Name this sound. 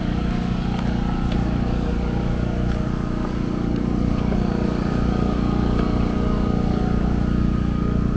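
vehicle engine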